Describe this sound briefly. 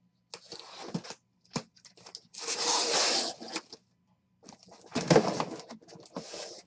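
Cardboard shipping case slit open with a knife, its taped flaps torn and pulled back: a run of rasping tears and scrapes with sharp clicks.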